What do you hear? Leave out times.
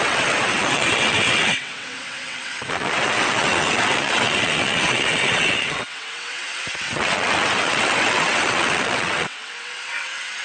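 Angle grinder with an abrasive cut-off disc cutting galvanized steel square tubing.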